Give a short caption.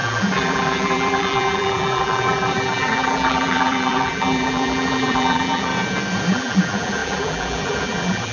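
CNC router spindle running as its bit carves into a wooden sign.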